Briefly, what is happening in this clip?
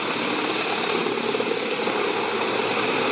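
Industrial drum wood chipper running steadily under load, its engine and toothed feed rollers and cutting drum chewing through logs; a continuous, even mechanical noise.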